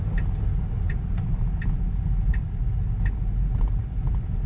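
Steady low road and tyre rumble of a Tesla Model 3 driving, heard from inside the cabin, with faint light ticks now and then. It is an electric car, so there is no engine note.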